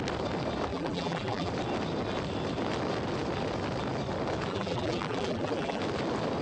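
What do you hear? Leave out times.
Steady rush of wind buffeting the microphone of a motorcycle at road speed, over the even drone of its engine.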